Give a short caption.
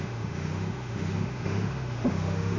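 Argo amphibious ATV's engine running as it moves through a pond, its note shifting slightly and growing a little louder.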